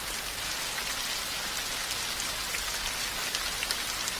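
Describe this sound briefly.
Steady recorded rain: an even hiss of rainfall dotted with many small drop ticks, used as the cover sound of a subliminal track.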